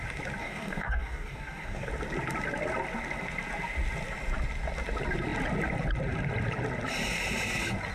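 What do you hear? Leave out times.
Underwater sound of a scuba diver's breathing through the regulator.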